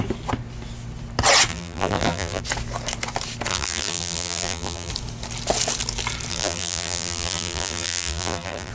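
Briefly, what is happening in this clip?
Plastic shrink-wrap being torn and crinkled off a boxed set of trading cards, with scattered rustles and clicks as the box is handled and opened.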